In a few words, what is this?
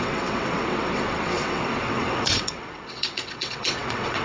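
desoldering pump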